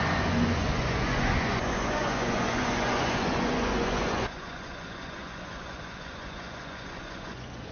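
Street traffic: a motor vehicle's engine running loudly close by, with a steady low hum under broad road noise. About four seconds in it cuts off abruptly to a much quieter, even street background.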